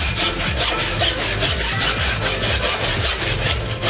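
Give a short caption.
Hacksaw cutting through the secondary coil of a microwave oven transformer, in quick, even back-and-forth strokes.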